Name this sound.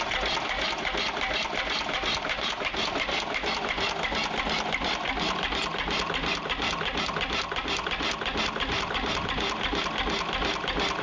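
stationary engine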